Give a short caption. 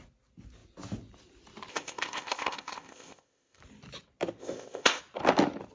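Art supplies being handled and packed: pencils and crayons clattering in a clear plastic box, with irregular clicks and knocks.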